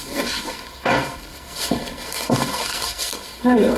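A few light knocks and clicks of objects being handled on a tabletop, with two sharper clicks about a second in and about two and a half seconds in.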